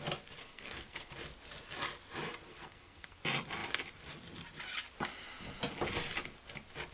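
Serrated bread knife sawing back and forth through a rack of smoked beef short ribs with a sticky glazed crust, in a run of irregular rasping strokes.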